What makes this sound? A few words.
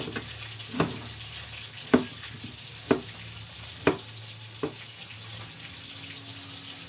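knife chopping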